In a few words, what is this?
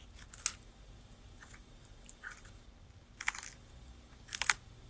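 tortoise eating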